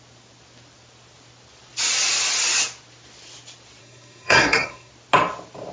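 One steady hiss of hairspray sprayed from the can, lasting about a second. About two seconds later come two sharp knocks a second apart, the loudest sounds here, with a brief ring.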